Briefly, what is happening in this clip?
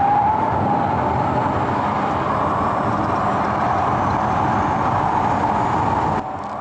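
Mercedes-Benz EQC 400 4Matic electric SUV driving at speed: tyre and wind noise with a faint whine from the electric drivetrain.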